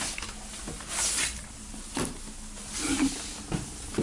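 Handling noise as a camera and a cardboard box are moved about by hand: low rubbing and rustling, a sharp click about two seconds in, and a knock near the end as the box is set down on a wooden table.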